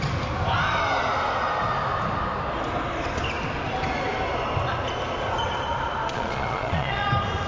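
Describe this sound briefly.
Badminton being played in a large, echoing sports hall: sharp racket hits and thuds of feet on the court, recurring throughout, under indistinct voices.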